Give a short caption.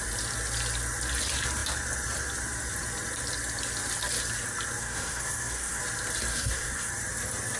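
Kitchen tap running steadily into a stainless-steel sink while a sponge and hand scrub the soapy basin, with scattered small knocks and rubs over the water.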